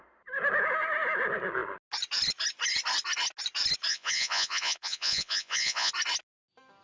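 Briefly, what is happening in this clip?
A horse whinnying.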